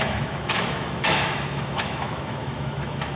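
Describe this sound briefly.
Door lock and lever-handle mechanism being worked, giving a handful of sharp metallic clicks.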